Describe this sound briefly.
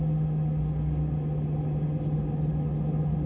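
Airliner cabin noise while taxiing.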